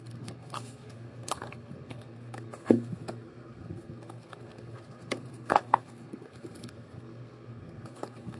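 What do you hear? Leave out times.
Hands handling paperback manga volumes: pages flipped and books and their plastic shrink-wrap shifted, giving scattered rustles, crinkles and a few sharp taps, the loudest late on, over a steady low hum.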